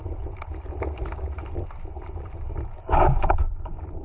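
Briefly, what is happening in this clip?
Muffled underwater noise picked up by a diver's camera.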